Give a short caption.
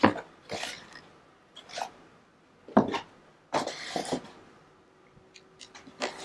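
Spools of lace being handled and stacked, knocking against each other and the sides of a plastic storage bin in a string of irregular knocks and thuds.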